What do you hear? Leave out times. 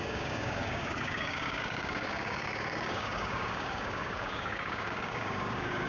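Street traffic.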